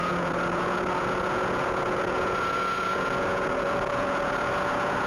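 Car engine heard from inside the cabin, running loud under way with its pitch rising slowly and steadily as the revs climb, over a heavy rush of wind and road noise.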